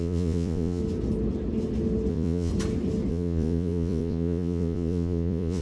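Steady low rumble and hum of an Airbus A320neo's passenger cabin, with a steady mid-pitched tone running through it and a few faint clicks.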